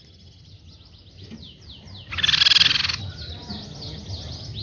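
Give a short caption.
Crescent-chested babbler (tepus pipi perak) calling.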